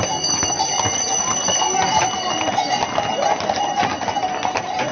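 Bells ringing steadily, fading out about three seconds in, with the clip-clop of horses' hooves on the paved street as the harnessed cart horses pass.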